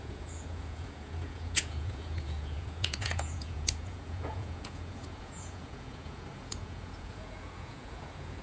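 A few sharp, light clicks and taps over a low steady hum, with a quick cluster of clicks about three seconds in.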